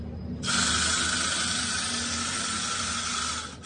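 A steady hiss, like air or spray blowing, starting under a second in and stopping about three seconds later, over a low hum.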